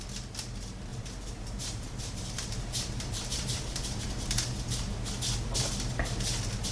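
Burger seasoning shaken from a shaker onto raw ground-bison patties in a metal pan: a quick, irregular patter of shaker rattles and falling granules, getting busier after a couple of seconds. A steady low hum runs underneath.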